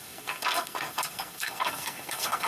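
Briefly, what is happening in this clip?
Irregular plastic clicks and light knocks as a fluorescent-type LED tube is handled and seated into its lampholders on a metal light fixture, a dozen or so sharp taps with a few louder ones.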